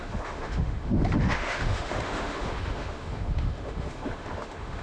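Wind rumbling on an action camera's microphone over the wash of the sea, with a louder surge about a second in.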